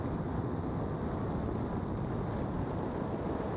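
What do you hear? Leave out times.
Paramotor engine and propeller running steadily in flight, under heavy wind noise on the microphone. The level stays even, with no change in engine speed.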